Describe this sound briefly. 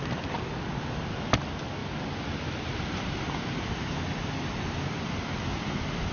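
Steady wind and water noise along the shore.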